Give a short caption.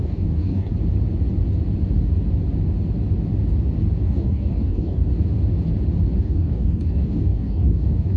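Steady low rumble inside the cabin of an Airbus A321 descending on approach to land: engine and rushing-air noise.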